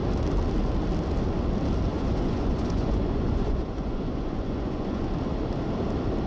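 Steady road noise inside a car driving at motorway speed: tyres on wet asphalt and the engine's drone, a constant rumble with a hiss over it that eases slightly about three and a half seconds in.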